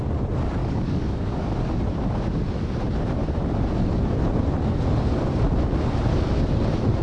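Strong wind buffeting the microphone: a loud, steady rush with heavy low rumble.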